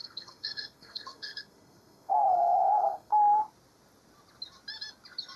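Diamond dove cooing: a long note followed by a shorter one at about the same pitch. Quieter, high, quick chirping comes before and after.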